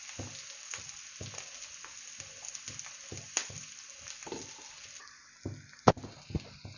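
Chopped onions frying in hot oil in an iron kadhai, a steady sizzle that drops off about four and a half seconds in. Then a metal spatula stirs the onions, with a sharp clack of spatula against pan about five and a half seconds in.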